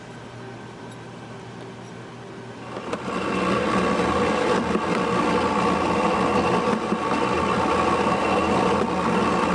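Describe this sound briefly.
Bingsu snowflake ice machine running, a steady mechanical whir with a hum, as it shaves ice into fine snow-like flakes.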